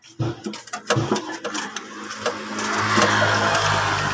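Metal clicks and knocks from tool work under a car, then a steady mechanical whirring with a low hum for about two seconds near the end.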